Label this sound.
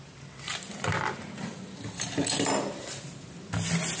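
toothbrush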